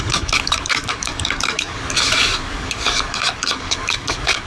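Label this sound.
spoon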